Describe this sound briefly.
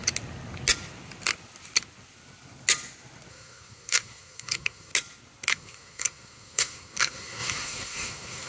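Black Cat Magnum Flasher strobe fireworks going off in a long run of sharp pops at uneven intervals, some of them loud.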